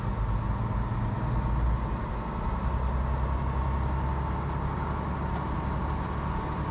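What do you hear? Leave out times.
Semi-truck's diesel engine and road noise heard from inside the cab as the truck drives along: a steady, low engine hum.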